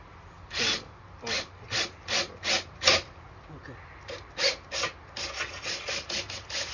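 Irregular rasping strokes, roughly two a second, of something being rubbed or filed against a hard surface.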